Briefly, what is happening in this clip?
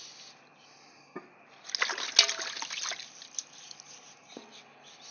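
Hands washing vegetables in shallow water in a steel basin: water splashing and trickling as the vegetables are rubbed and turned.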